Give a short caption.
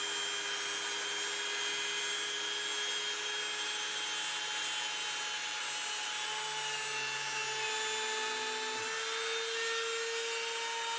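Cheap Dremel-style rotary tool running at speed, driving a 3D-printed turbine compressor through a rubber-band belt.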